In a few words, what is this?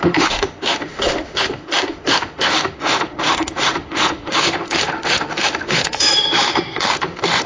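ratchet wrench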